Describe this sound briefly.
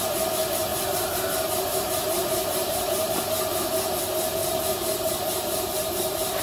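Steady mechanical hum with two low steady tones over a hiss.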